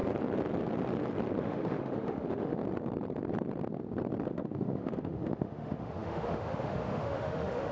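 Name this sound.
wind noise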